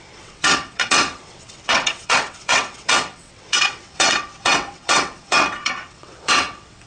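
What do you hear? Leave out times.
Hand hammer striking the red-hot corner of a square bar on an anvil, upsetting a square corner.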